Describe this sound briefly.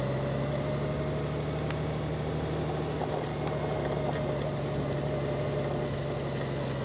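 Honda Gold Wing's flat-six engine running steadily under way.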